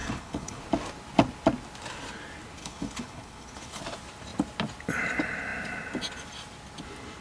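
Scattered faint clicks and taps of fingers handling components and test-lead clips on a circuit board, with a brief faint higher-pitched sound about a second long beginning about five seconds in.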